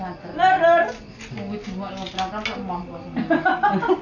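Casual talk among several people in a small room, with a few faint clicks in a gap between phrases.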